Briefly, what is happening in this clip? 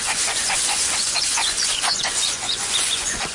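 Five-week-old Australian Labradoodle puppies moving and playing in long grass close to the microphone.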